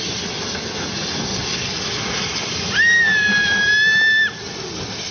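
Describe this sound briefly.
Small saddle-tank steam locomotive hissing steam.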